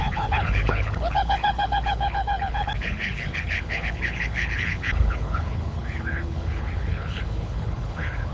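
Domestic ducks quacking: a short run of quacks at the start, then a rapid series of about a dozen quacks, about six a second, followed by softer, scattered quacks.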